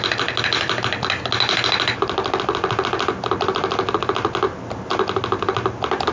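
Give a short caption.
Rapid keystrokes on three mechanical keyboards in turn, a GMK67, a CIY Tester 68 and a GMMK Pro, each with its spacebar damped by a piece of car sound-deadening mat for a deeper thock.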